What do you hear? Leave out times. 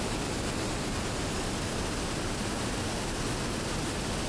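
A low, muffled rumble.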